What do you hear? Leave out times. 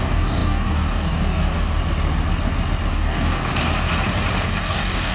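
Diesel engines of heavy construction machinery running, a deep, steady rumble.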